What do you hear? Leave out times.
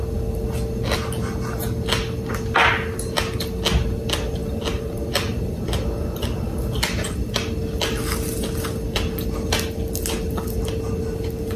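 Close-up eating sounds: soft chewing and small mouth clicks from someone eating lotus-stem salad.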